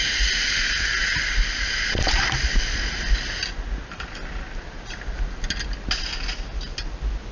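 A steady high whirring that stops sharply about three and a half seconds in, with a loud knock shortly before, followed by scattered metallic clicks and clinks of zipline hardware: carabiners and a trolley pulley being handled and clipped onto the steel cable.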